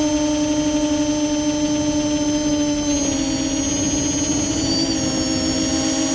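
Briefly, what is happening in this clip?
Multirotor drone's electric motors and propellers humming steadily.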